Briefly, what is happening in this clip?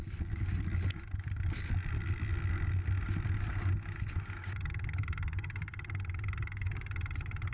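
Wind rush and deep rumble on a mountain biker's body-mounted action camera during a fast trail descent, with a steady run of knocks and rattles from the bike over rough ground.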